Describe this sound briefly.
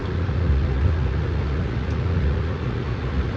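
Steady low hum of an electric fan running.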